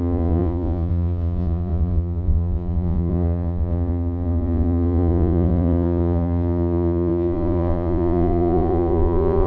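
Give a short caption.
2015 Corvette C7's 6.2-litre V8 at full effort on a race-track hot lap, heard from inside the cabin. The engine note climbs and drops again and again as the car brakes, downshifts for a slow corner and accelerates hard back up through the gears, over a steady rumble of road and tyre noise.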